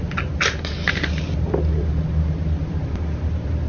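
A wooden match struck on a matchbox: a short scrape and a sharp strike about half a second in, then a brief hiss as it catches, over a steady low background rumble.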